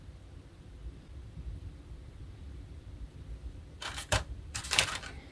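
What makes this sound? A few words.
handling noise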